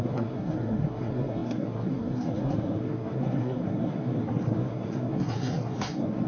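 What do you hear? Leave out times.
Steady in-cabin noise of an Airbus A340-300 on approach, heard at a window seat over the wing: the even rumble of its CFM56 engines and the airflow over the fuselage, with a few light clicks now and then.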